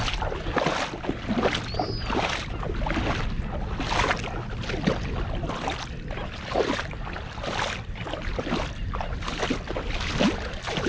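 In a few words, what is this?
footsteps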